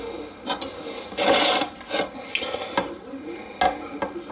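Kitchen knife cutting a quesadilla on a metal plate: soft scrapes through the tortilla, the loudest about one and a half seconds in, and a few sharp clicks of the blade against the plate.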